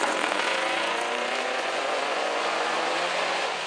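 Open-wheel single-seater race car's engine running under load, its note falling steadily in pitch as the car moves away. The sound cuts out abruptly near the end.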